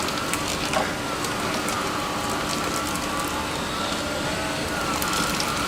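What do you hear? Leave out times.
Small 25 RPM geared window drive motor running faintly as it turns a crank linkage that pumps a pleated bellows back and forth, its whine wavering up and down in pitch as the load changes, with a few light clicks.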